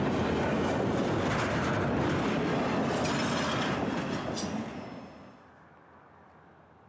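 Norfolk Southern double-stack intermodal train rolling past close by, its container well cars' wheels running loud and steady over the rails, with a short sharp high note just before the noise falls away about five seconds in as the last car passes. After that only a low, steady background remains.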